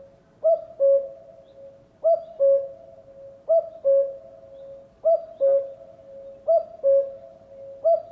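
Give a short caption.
Common cuckoo calling "cuck-oo": a clear two-note call.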